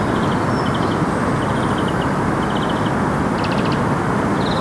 Contención Island Day 68 inner northwest - Walking to the sounds of Contención Island Day 68 Saturday March 13th
The Poplars High Street Elmfield Road North Avenue
Green and blue
bins in a back-alley
Ivy drapes the wall
Pigeons peck at the cobbles
two display
one is lame
England, United Kingdom, 13 March, ~10:00